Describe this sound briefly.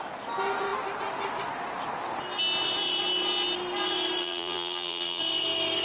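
Passing vehicles sounding their horns one after another, truck air horns among them.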